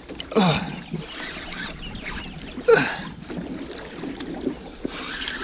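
A man's short effortful grunts, one falling in pitch about half a second in and a sharper one about three seconds in, as he strains on the rod against a large hooked fish. Under them is a low steady hiss of wind and water, with a brief rush of noise near the end.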